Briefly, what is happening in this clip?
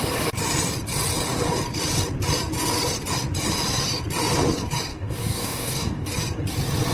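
Wood lathe spinning a large pale wooden blank while a hand-held turning chisel cuts into it: a continuous scraping hiss of the tool shaving the wood, broken by many short gaps.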